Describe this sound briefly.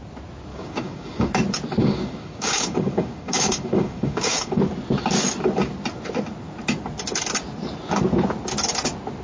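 Hand ratchet clicking while a fastener is turned.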